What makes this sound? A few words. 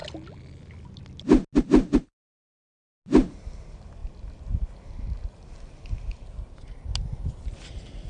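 wind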